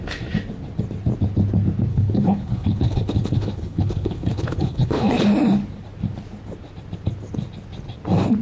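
English bulldog digging and rooting with its face in a fluffy blanket: rapid scratching and rustling with snuffling breaths. A louder burst of breath comes about five seconds in, and a shorter one near the end.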